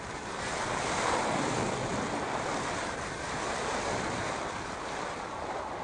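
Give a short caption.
Wind rushing over the microphone of a hang glider in soaring flight.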